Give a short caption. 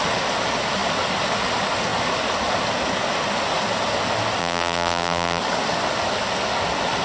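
River water rushing over rocks through a shallow riffle: a steady, unbroken rush.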